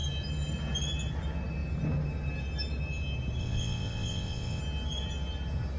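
Freight cars rolling past on curved track, their steel wheels squealing in high, thin, wavering tones over a low rumble, with a couple of sharp clanks.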